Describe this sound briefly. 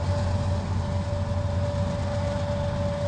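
BNSF freight train passing close by.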